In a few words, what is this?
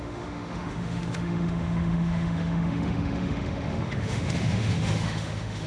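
boat engine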